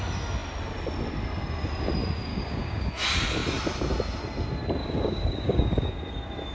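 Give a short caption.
GB Railfreight Class 66 diesel locomotive moving slowly over curved track.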